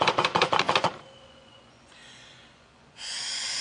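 A rapid run of pulses, about ten a second, for the first second, then a lull. About three seconds in, a steady hiss starts: breath blown into a handheld breathalyzer.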